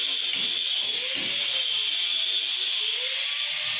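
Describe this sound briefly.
Handheld electric cutter with a masonry blade cutting a groove into a brick wall for electrical conduit. The motor runs steadily with a high whine.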